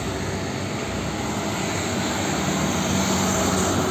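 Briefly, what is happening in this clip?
Street traffic: a tanker truck's engine and passing motorbikes, a steady mix of engine and tyre noise with a low hum.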